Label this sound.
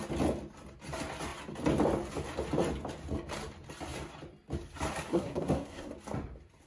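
food mixing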